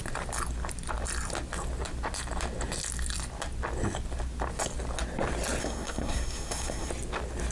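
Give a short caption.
Close-up eating sounds of a person eating curry and rice by hand: wet chewing with many short lip smacks and clicks, and fingers squishing through the rice and curry, over a steady low hum.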